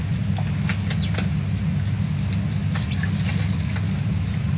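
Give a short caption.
Steady low hum of a window-type air conditioner running.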